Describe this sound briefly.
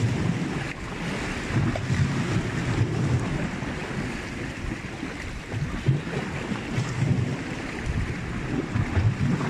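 Small sea waves washing against shore rocks, with wind buffeting the microphone in a gusty low rumble.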